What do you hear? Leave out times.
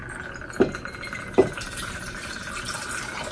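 Whiskey poured in a thin steady stream through a bottle's pour spout into a metal cocktail shaker, with a few light knocks of bottle and shaker.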